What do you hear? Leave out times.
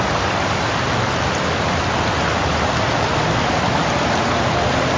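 Steady hiss of water.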